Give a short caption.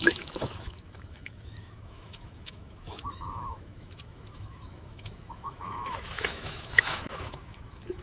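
Several short bursts of rustling and scraping from a hand working through loose, dry soil and picking up stones.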